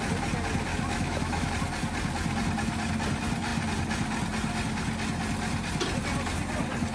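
Hyundai mini excavator's diesel engine running steadily as the machine digs soil and lifts a loaded bucket.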